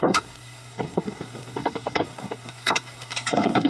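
A hand screwdriver driving a screw into the wooden runner of a table saw sled, with irregular clicks and knocks of tools and wooden parts being handled, a denser run of knocks near the end. A faint steady hum lies underneath.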